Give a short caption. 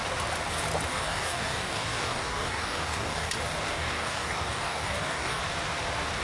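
Steady outdoor background noise: an even hiss with an on-and-off low hum underneath.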